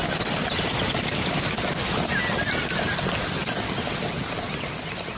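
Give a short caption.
Outdoor nature ambience under trees: a steady rushing hiss, a thin high steady tone, and a few short chirps with scattered light ticks. It fades in and out.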